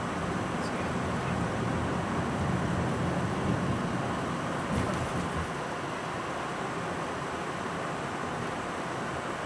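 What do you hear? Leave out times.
Steady road and tyre noise heard inside a moving car's cabin.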